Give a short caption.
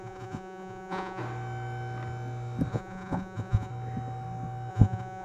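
Steady electrical hum, with scattered light clicks and knocks as rear disc brake pads and their metal clips and bracket are handled on a workbench.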